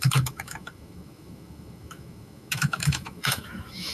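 Typing on a computer keyboard: a short run of keystrokes just after the start, a pause, then another short run from a little under three seconds in.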